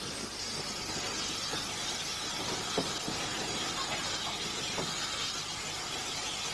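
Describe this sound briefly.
Steady hiss of steam from an Andrew Barclay industrial steam locomotive as the train runs along the line.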